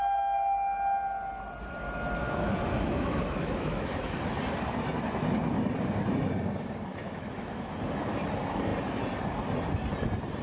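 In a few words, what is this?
passing train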